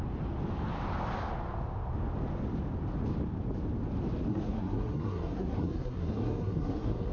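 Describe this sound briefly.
Steady road and wind noise of a car driving along a highway, heaviest at the low end.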